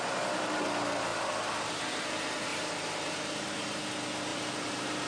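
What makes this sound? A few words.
car engine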